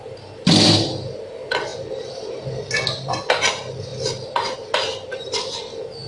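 Hand scraping and sweeping shredded cabbage across a wooden cutting board, heard as light taps and rubs. A single loud knock on the board comes about a second in, and a faint steady hum runs underneath.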